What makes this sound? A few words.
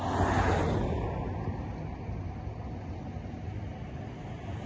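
car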